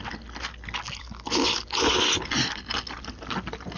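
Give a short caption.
Close-miked eating: crunchy chewing of spicy kimchi and slurping of spicy mixed buckwheat noodles, made of many small crunches.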